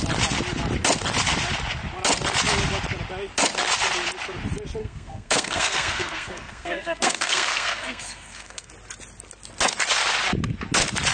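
Single shots from a Steyr bullpup rifle, fired one at a time at an uneven pace about one to two seconds apart, each crack followed by a short echo. The shots pause for about two seconds past the middle, then resume.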